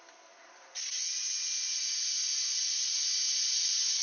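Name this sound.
spray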